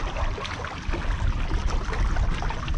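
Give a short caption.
Sea water washing and lapping against a breakwater, an even wash of noise over a steady low rumble, with scattered small splashes and clicks.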